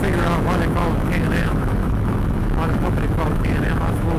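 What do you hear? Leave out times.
Steady, loud wind rush on the microphone and road noise from a Can-Am Spyder F3 three-wheeled motorcycle cruising at highway speed, with its engine running steadily underneath.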